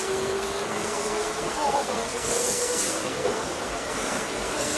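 Kintetsu 15200 series 'Aozora II' electric train moving along the station platform. Its motor whine rises steadily in pitch over the first few seconds as it speeds up, over running noise, with brief hissing swells about every two and a half seconds.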